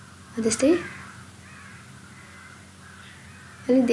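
Mostly a pause in a woman's narration: one short spoken syllable about a second in, then faint steady room hum until she speaks again at the very end.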